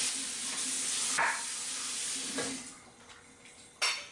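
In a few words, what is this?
hiss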